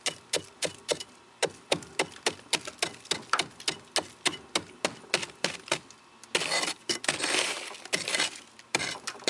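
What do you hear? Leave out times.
A chisel chipping into packed frost and ice in a chest freezer.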